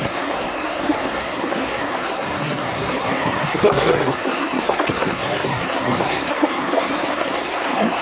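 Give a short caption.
Shallow creek running steadily over stones, with a few short sharp sounds on top.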